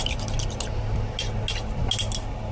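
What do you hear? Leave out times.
Scattered taps, clicks and knocks of hands preparing food on a plastic cutting board, working with egg and bowl and handling tortillas, with a few light rustles.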